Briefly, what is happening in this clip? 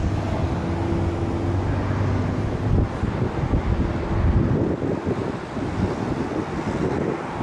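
Road traffic going by: a steady wash of passing vehicles.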